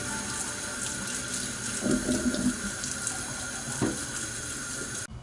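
Water pouring off a stainless steel pot into a kitchen sink as the cooking water is drained from parboiled green ume plums, with a few light knocks. It cuts off suddenly near the end.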